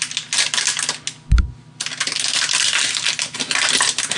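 Foil wrapper of a Pokémon TCG booster pack crinkling and crackling in the hands as the pack is opened and the cards are taken out. A few scattered crackles come first, with one soft thump about a second in, and then a dense run of crackling from about one and a half seconds in.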